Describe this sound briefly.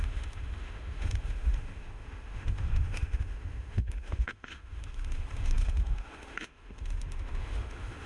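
Wind buffeting the microphone in gusts over the rattle of a land yacht rolling fast across sand.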